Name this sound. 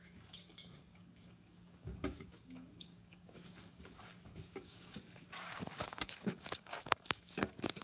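eating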